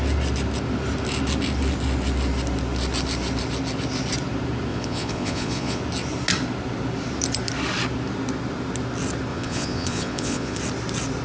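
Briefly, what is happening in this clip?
Small hand file scraping in short strokes along the edges of a bit key's freshly cut bit, deburring the flashing left by the cut.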